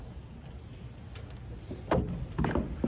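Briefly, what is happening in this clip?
Pneumatic framing nailer firing nails into the bottom plate of a newly raised stud wall: about a dozen sharp shots in irregular clusters of two or three.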